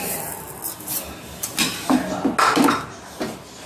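Wooden spatula stirring sugar into milk in a metal saucepan, with irregular scrapes and light knocks of the spatula against the pan. The loudest knocks come a little past halfway.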